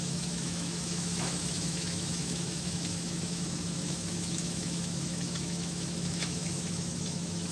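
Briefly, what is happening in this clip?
Marinated chicken pieces sizzling as they shallow-fry in hot oil in two pans, a steady hiss with a steady low hum underneath.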